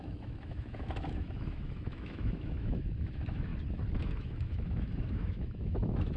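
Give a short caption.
Mountain bike ridden down a dirt trail: wind rumbling on the microphone and tyres running over the ground, getting louder as speed builds, with scattered knocks and rattles from the bike over bumps.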